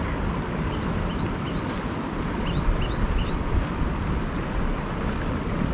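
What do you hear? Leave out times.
Steady outdoor hiss with a low rumble.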